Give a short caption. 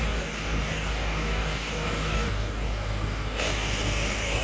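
Boat engine running steadily under a wash of wind and water noise.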